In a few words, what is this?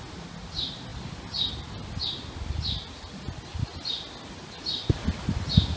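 bird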